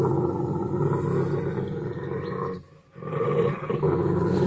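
Large dog growling low and continuously, with one short break just after two and a half seconds in.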